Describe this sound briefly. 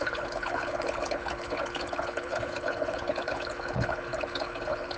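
Electric water-bottle dispenser pump running with a steady hum, its spout streaming water into a metal saucepan.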